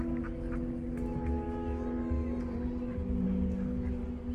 Viña del Mar, Valparaíso, Chile - Tsonami sound performance at laguna Sausalito
Viña del Mar, laguna Sausalito, sound performance for 16 instruments on pedal boats, by Carrera de Música UV and Tsonami artists
(Sony PCM D50, DPA4060)
6 December 2015, 19:30